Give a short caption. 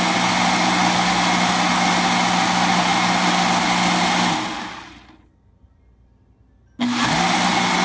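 Nutri Ninja Duo blender motor running steadily at high speed, blending a thick fruit smoothie on its timed smoothie program.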